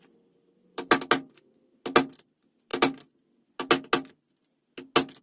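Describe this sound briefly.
Wooden mallet striking a stitching chisel through vegetable-tanned leather, punching stitch holes.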